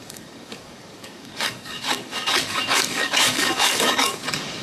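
Long-handled debarking spade scraping and peeling bark off a tamarack log in a quick run of strokes, roughly three a second, starting about one and a half seconds in.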